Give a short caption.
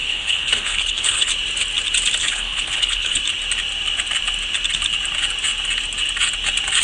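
Highland streaked tenrecs running in plastic exercise wheels.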